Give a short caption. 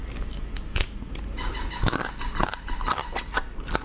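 Cooked crab being pulled apart and eaten by hand close to the microphone: a rapid run of sharp cracks and snaps of shell, mixed with wet mouth sounds as the meat is eaten.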